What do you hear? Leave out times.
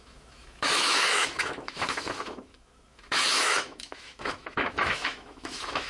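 The thin blades of Smith & Wesson M&P out-the-front knives slicing through sheets of printer paper in a paper sharpness test. Each cut is a short hiss, repeated many times, with paper rustling between the strokes.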